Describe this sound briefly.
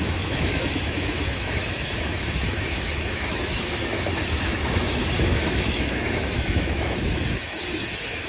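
Freight cars of a Florida East Coast Railway rock train rolling past: the steady rumble of steel wheels on rail.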